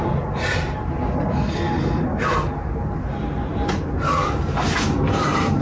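A man breathing hard in short, sharp gasps and exhales from the exertion of doing burpees with push-ups, several breaths spread through the stretch. There is a soft knock about five seconds in.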